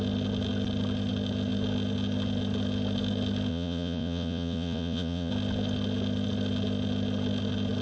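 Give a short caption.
Steady electrical-sounding hum heard underwater in a garden pond, a low drone with higher tones above it that holds constant throughout.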